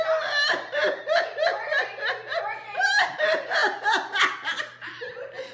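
A woman laughing hard, in quick repeated bursts of a few a second, briefly softer about five seconds in.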